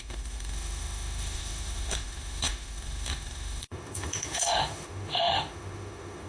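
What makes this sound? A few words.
coin bank toy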